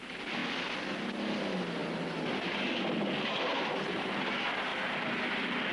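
Vans driving over wet desert ground, their engines humming under a rushing noise that swells as one van comes close, loudest about three and a half seconds in.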